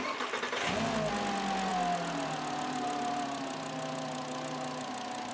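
A 2009 Volkswagen Jetta's 2.5-litre inline-five engine cranks briefly, catches about half a second in, then its revs fall back and settle into a steady idle. With a new ignition coil on the misfiring cylinder, it now runs without a misfire.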